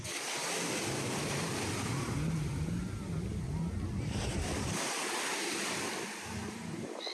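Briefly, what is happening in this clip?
Sea waves washing onto a sandy beach, with wind rumbling on the microphone.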